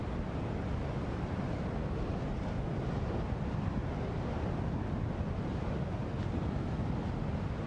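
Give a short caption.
Heavy ocean surf breaking and washing over coastal rocks, a steady loud roar, with wind buffeting the microphone.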